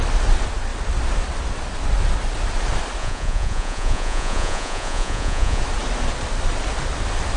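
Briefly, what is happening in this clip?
Loud, steady rushing of water, an unbroken noise heavy in the low end, as from a waterfall or fast creek close by.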